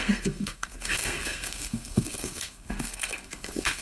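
Paper and plastic album packaging crinkling and rustling as it is handled and opened, in irregular crackles, after a short laugh at the start.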